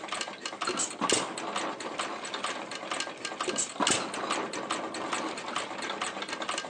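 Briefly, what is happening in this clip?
1918 Baker Monitor 1¼ hp upright hit-and-miss pumping engine running.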